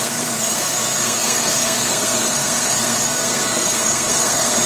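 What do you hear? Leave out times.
Shop vacuum running steadily with a high whine, its hose in the dryer's lint-trap opening sucking out lint.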